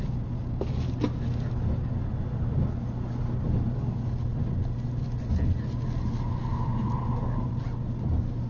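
Cabin running noise of an N700A Shinkansen train in motion: a steady low rumble from the wheels and running gear, with a couple of faint clicks about a second in.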